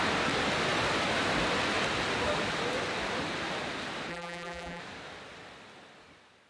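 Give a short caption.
Indoor swimming pool ambience.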